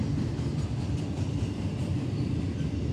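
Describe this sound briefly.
Norfolk Southern intermodal freight train of double-stack well cars rolling past, a steady rumble of wheels on rail.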